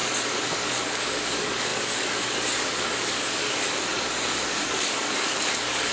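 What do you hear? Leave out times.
Steam locomotive C58 239 working hard up the grade, its exhaust beats faintly pulsing through the steady rumble and rail noise of the coach it hauls.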